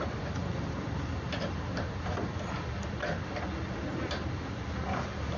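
Scattered light clicks and ticks of the wires and a plastic connector being handled and fitted into the sheet-metal back panel of a Masterbuilt electric smoker, the sharpest click about three seconds in, over a steady low hum.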